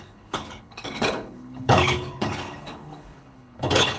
Ruppichteroth, glass recycling container
recorded july 1st, 2008.
project: "hasenbrot - a private sound diary"
Ruppichteroth, Germany